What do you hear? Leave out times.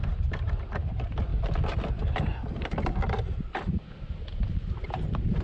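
Pliers and gloved hands working the metal terminal nuts on a hard plastic electrical housing: irregular clicks, knocks and scrapes.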